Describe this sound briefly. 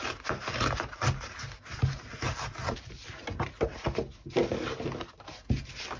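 Sheets of paper and card rustling, crinkling and sliding as they are handled and sorted through.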